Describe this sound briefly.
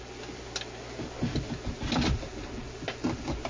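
Irregular clunks, clicks and rattles of small metal parts being handled on an Electrohome 652 suitcase record player's turntable and idler mechanism.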